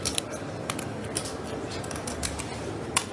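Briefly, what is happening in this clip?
Poker chips clicking together now and then, in scattered sharp clicks as chips are handled at the table, over steady low room tone.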